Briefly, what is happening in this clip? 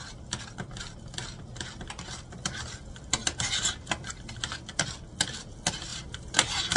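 Metal hopper of a nokedli (spaetzle) maker scraping and clicking back and forth over its perforated steel plate as dough is pressed through into boiling water.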